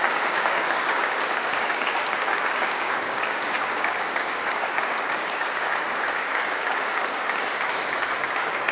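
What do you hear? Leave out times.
Sustained audience applause: many people clapping in a dense, even patter that does not let up.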